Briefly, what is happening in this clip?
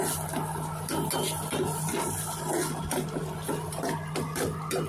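Slotted metal spatula scraping and clattering irregularly against a metal wok while canned sliced mushrooms are stirred in melted butter, over a steady high hiss of frying.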